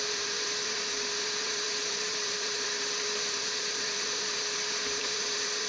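Hakko FR-810B hot air rework station running, its blower giving a steady rush of air with a constant whine, and a faint click or two from its front-panel buttons.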